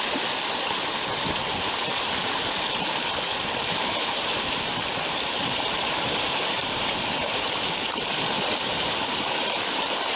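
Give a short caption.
Shallow river water running over rocks in small rapids: a steady wash of splashing water noise.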